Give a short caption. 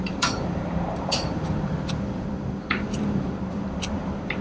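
Steel hemostat forceps clicking as ear hair is gripped and plucked from a dog's ear canal: about a dozen faint, sharp clicks at irregular intervals.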